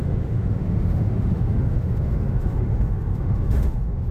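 Steady low rumble of road and engine noise inside a car travelling at highway speed.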